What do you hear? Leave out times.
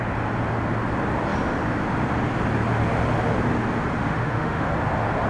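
Distant jet engines of an Airbus A320-family airliner lining up and rolling down the runway for takeoff: a steady rumble.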